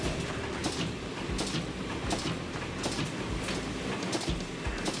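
Plywood veneer-line machinery running, with a sharp clack about every 0.7 seconds over a steady mechanical din.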